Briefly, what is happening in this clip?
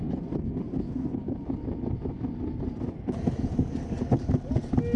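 Alpine slide sled running down its trough, a steady low rumble with small knocks from the ride.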